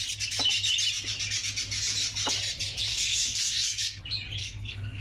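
Budgerigars chirping and chattering, a dense, high-pitched stream of rapid chirps that thins out after about four seconds.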